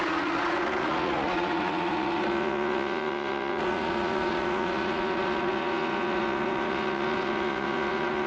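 1960s Formula One racing car engine running at high revs, a steady sustained note that steps up in pitch a few times.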